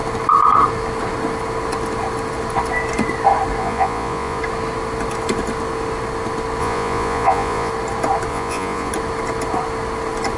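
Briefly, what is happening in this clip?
Scattered taps and clicks of a computer keyboard and mouse over a steady electrical hum.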